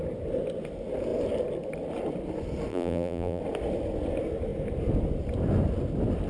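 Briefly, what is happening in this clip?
Loaded Dancer longboard rolling on asphalt.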